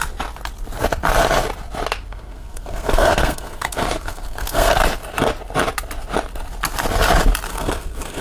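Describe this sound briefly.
Close-up biting and chewing of a block of frosty white ice: a dense, crisp crackling and crunching.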